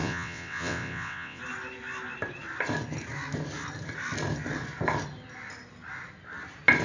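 Stone roller grinding dry-roasted panch phoron seeds on a flat stone slab (sil-batta), scraping back and forth in repeated rasping strokes, with one sharp knock of stone on stone near the end. The spices are being ground while still hot for mango pickle masala. Harsh bird calls sound in the background.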